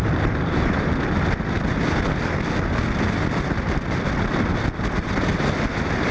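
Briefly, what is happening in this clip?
Steady wind rush buffeting a camera mounted on the outside of a moving 1941 Chevrolet, with the car's running and road noise beneath it at cruising speed.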